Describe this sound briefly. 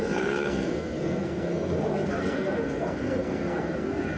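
Several 500 cc kart cross buggies racing, their motorcycle engines revving up and down and overlapping one another.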